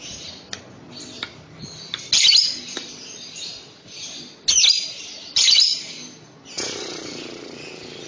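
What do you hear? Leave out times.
Lovebird calling.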